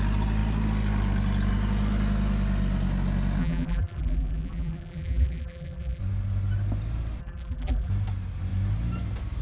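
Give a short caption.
Off-road trucks' engines labouring at low speed while crawling up a rock step.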